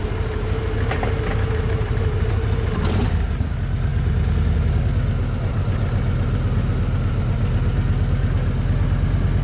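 Harley-Davidson Road Glide's V-twin engine running steadily at low revs as the bike rolls slowly, with a brief louder burst about three seconds in.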